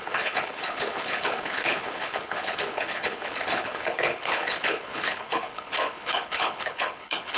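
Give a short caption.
A spanner working nuts on a Volvo Penta MD1B marine engine. Light scraping.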